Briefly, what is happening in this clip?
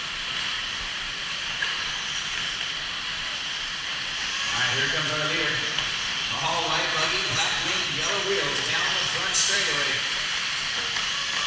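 Steady hiss of 1/8-scale electric RC buggies racing around an indoor dirt track, heard in a large echoing hall.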